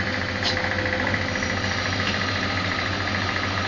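Drilling machine running steadily with a constant motor hum while it drills fixing holes through a base plate.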